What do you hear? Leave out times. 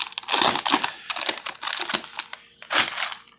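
Foil trading-card pack wrapper being torn open and crinkled as the cards are pulled out.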